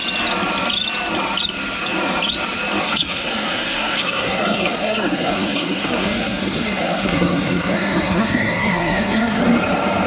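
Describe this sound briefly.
Cordless DeWalt drill driving a hole saw through a boat's steering pedestal.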